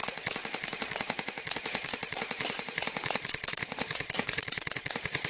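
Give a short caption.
Airsoft Thompson M1A1 electric gun firing one long, unbroken full-auto burst: a fast, even clatter of shots, with the BBs knocking down the stacked cans.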